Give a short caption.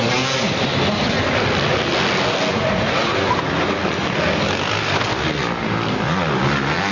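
Several motocross bike engines running at once, revving up and down as the riders take off from the ramps.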